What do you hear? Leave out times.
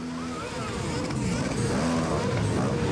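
A column of motorcycles rolls past with many engines running and revving, mixed with crowd voices.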